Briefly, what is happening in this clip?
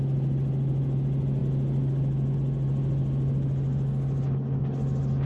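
Helicopter noise heard from aboard: a loud, steady drone with a strong low hum.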